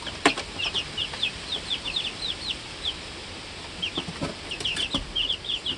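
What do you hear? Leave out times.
Two-week-old chicks peeping constantly in quick, high chirps. A few brief, louder flutters of wings break in.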